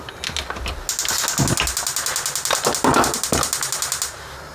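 Gas stove burner's spark igniter ticking rapidly, about ten clicks a second, for some three seconds while the knob is held, then stopping suddenly as the burner lights. A few dull knocks of handling come before and among the clicks.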